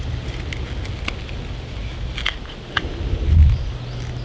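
Scissors snipping lengthwise along a piece of old rubber garden hose to slit it open: a few sharp, irregular clicks and snips, with a brief low thud about three and a half seconds in.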